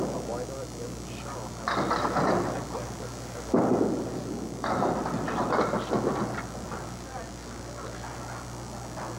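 A candlepin bowling ball hits the pins with a sharp crack about three and a half seconds in, and the pins clatter down a second or two later, over the low murmur of a bowling alley crowd.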